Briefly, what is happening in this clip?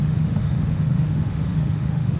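A steady low hum.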